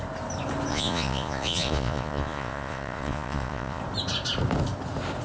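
Small birds, likely sparrows, feeding at seed cups: a few short, faint chirps, with scattered light taps of beaks pecking at seed in plastic cups. The sharpest tap comes about four and a half seconds in.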